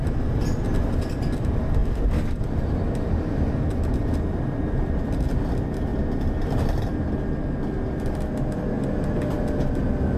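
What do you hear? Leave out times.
Scania K280UD double-decker bus's Scania DC9 diesel engine pulling hard under full throttle, as on an uphill climb, a loud, steady rumble heard from inside the passenger cabin.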